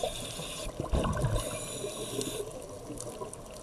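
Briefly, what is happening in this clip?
Scuba diver breathing through a regulator underwater. Each breath is a short hiss on the inhale.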